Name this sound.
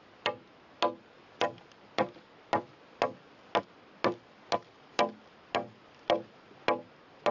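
knife chopping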